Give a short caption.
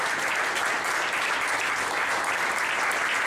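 Audience applauding: steady, loud clapping from a roomful of people.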